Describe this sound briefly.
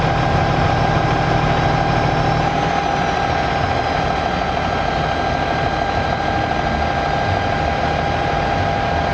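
Powered ladder rack on a Rosenbauer Commander pumper-tanker lowering its ladders from the roof: a steady motor-and-pump whine over the truck's running engine.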